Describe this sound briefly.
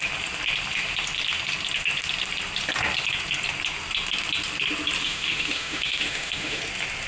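Eggplant pieces deep-frying in hot oil in a wok.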